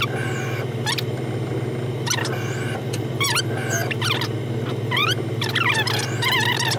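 Tormach CNC mill's X-axis drive whining in short chirps that rise and fall in pitch as the table is jogged in small steps, over a steady low machine hum.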